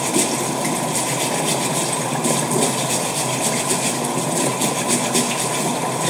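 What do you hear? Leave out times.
Tap water running steadily into a stainless steel kitchen sink, rinsing it down around the drain strainer.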